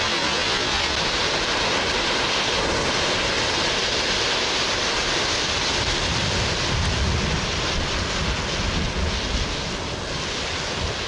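A large pile of burning matches giving off a steady rushing hiss as the fire burns, growing quieter as the flames die down. Gusts of wind buffet the microphone with low rumbles from about halfway through.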